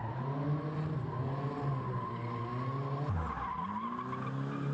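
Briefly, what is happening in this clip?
Drift car engine revving hard, its pitch rising and falling again and again as the car slides, with tyres skidding and squealing on the asphalt.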